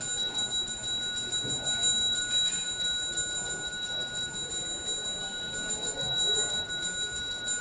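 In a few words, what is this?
handbell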